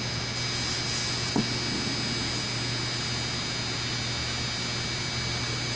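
Steady low hum with a faint hiss, broken once about a second in by a single sharp knock as a cardboard box holding paint cans is set down on the ice.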